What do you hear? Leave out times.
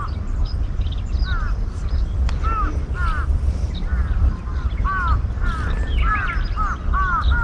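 Birds calling over and over, many short rising-and-falling calls, sometimes overlapping, over a steady low rumble.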